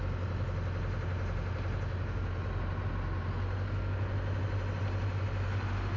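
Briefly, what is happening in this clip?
Towboat's engine running steadily under load, pulling a large motor yacht on a tow line.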